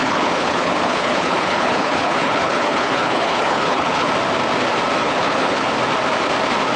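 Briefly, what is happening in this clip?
Interior running noise of an MR-63 rubber-tyred metro car: a loud, steady rush with a faint whine that drifts slowly down in pitch as the train slows towards a station.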